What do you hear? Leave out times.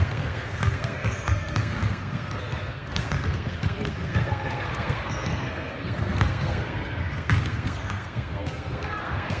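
Basketball game on a hardwood gym court: the ball bouncing and striking repeatedly, with players' voices calling out now and then, over a steady low rumble.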